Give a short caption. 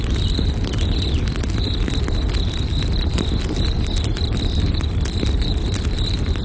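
Wood campfire burning with a steady low rush of flames and scattered crackles and pops, while crickets chirp steadily.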